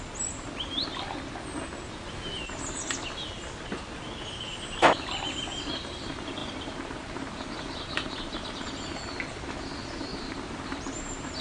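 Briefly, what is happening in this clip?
Small birds chirping and calling on and off over a low background hiss.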